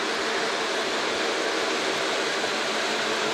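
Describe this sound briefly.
Lionel electric toy train running on its metal track: a steady motor hum with the rumble of wheels on the rails.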